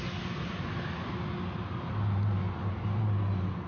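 Car wash equipment running: a steady hiss like spraying water over a low motor hum. A louder low hum swells up twice a little past the middle.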